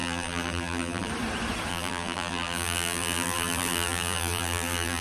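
Street traffic noise: a steady wash of passing road vehicles.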